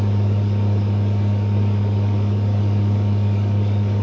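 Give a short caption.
Fokker 50 turboprop engines and propellers in flight heard from inside the cabin: a steady loud drone with a deep, even hum.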